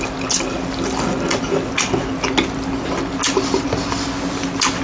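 Close-miked chewing of instant ramen noodles: soft mouth clicks and smacks, about one a second, over a faint steady hum.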